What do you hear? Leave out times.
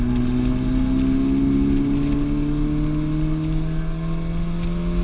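Volkswagen Golf R's turbocharged four-cylinder engine heard from inside the cabin under hard track driving, over steady tyre and wind noise.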